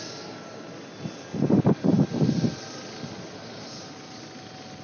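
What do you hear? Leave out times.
A helicopter comes in and lands, its rotor and engine noise easing off as it settles on the pad, with a thin whine that slowly falls in pitch. Several short thumps break in along the way.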